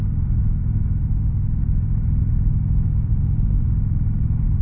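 A 2019 Indian Chieftain Dark Horse's air-cooled V-twin runs steadily as the motorcycle cruises along the road at an even speed.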